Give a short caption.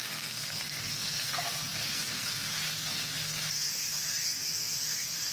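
Hamburg steak patties and broccoli sizzling steadily in a black iron frying pan, with a few light clicks.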